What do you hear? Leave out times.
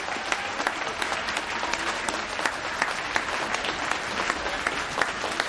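Audience applauding steadily, with many individual sharp claps standing out.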